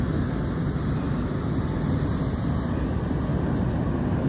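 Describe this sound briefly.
Hot air balloon's propane burner firing.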